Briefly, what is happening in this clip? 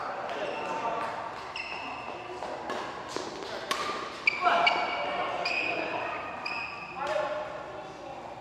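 Badminton rally in a large echoing hall: irregular sharp cracks of rackets hitting the shuttlecock, with short high squeaks of court shoes on the mat and voices in between.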